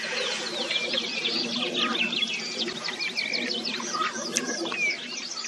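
Black grouse cocks rookooing at their spring courtship lek: a continuous low, bubbling coo, with small songbirds chirping over it.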